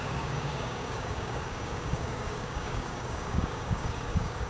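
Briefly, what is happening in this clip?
Honeybees buzzing as a steady hum around an open top-bar hive, with a few faint wooden knocks as the top bars are slid into place.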